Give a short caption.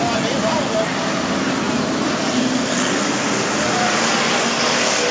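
Several BriSCA F1 stock car V8 engines racing round the oval, a continuous loud wash of engine noise whose pitch keeps rising and falling as the cars accelerate and lift. Voices are mixed in with the engines.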